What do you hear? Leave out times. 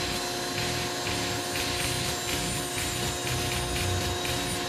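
Foredom flex-shaft rotary tool with a carbide burr grinding white cedar, a rasping cut that comes and goes in quick strokes over a steady motor whine.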